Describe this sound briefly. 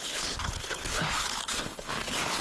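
Crackling, scraping crunches of someone moving about in snow, with a couple of short grunts or breaths.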